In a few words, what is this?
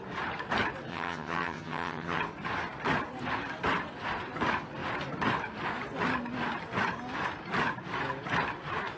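wooden sticks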